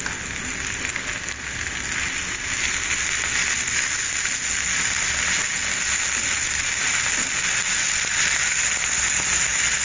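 Fried noodles sizzling in a nonstick frying pan as they are stir-fried and turned with a wooden spatula, with faint scrapes and taps of the spatula. The sizzle grows louder over the first few seconds, then holds steady.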